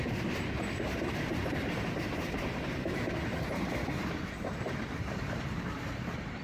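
Freight train of tank cars rolling past, its wheels clacking over the rail joints over a steady rumble. The sound slowly fades as the last car passes and the train moves away.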